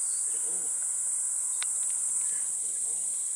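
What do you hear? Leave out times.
A steady, high-pitched insect chorus from the surrounding dry bush, an unbroken shrill drone with no change in level.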